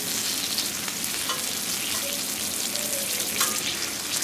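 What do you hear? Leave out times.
Food sizzling steadily on a teppanyaki iron griddle, with scattered sharp clicks of metal spatulas against the hot plate.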